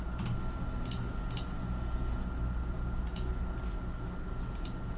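About six light, sharp clicks at uneven intervals, over a faint steady hum.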